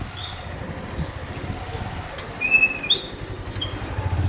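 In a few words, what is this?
motorcycle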